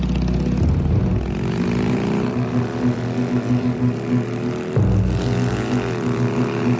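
A vehicle engine accelerating hard. Its pitch climbs and drops back at gear changes, about half a second in and again a little past halfway.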